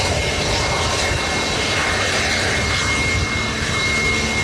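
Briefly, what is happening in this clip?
Sukhoi Su-30MKI's twin AL-31FP turbofan jet engines running, a steady loud rush with a constant high-pitched whine.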